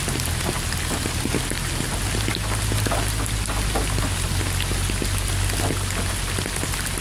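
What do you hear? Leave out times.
Steady rain falling, with many separate drops ticking through a constant hiss.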